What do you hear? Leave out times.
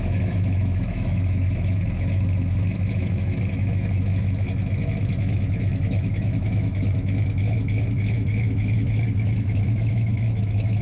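Buick Electra 225's V8 engine idling steadily.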